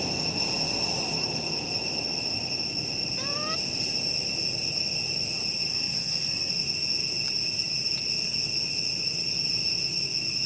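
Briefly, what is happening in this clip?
Steady insect chorus: a continuous, even high-pitched drone, with a low hum underneath and a couple of brief rising chirps.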